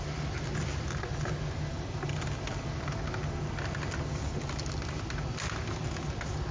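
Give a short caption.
Scattered light clicks and knocks of a plastic engine-bay cover and its fasteners being handled and worked loose.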